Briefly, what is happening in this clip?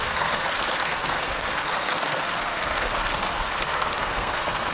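Shallow thermal runoff water trickling and spilling over a small rock ledge in a steady babble with many fine drips.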